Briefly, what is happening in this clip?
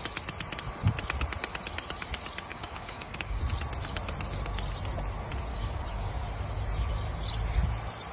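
Pigeon wingbeats.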